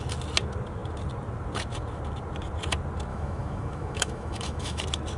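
Steady low background rumble with a few faint, scattered clicks.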